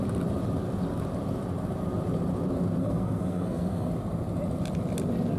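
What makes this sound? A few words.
engine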